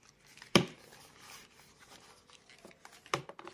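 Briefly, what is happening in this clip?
Hands handling faux-leather headphone ear pads: irregular rustling and scuffing bursts.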